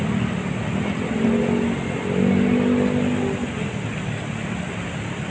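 Road traffic: a vehicle engine running nearby, its hum swelling for a moment about two seconds in, over a steady street noise.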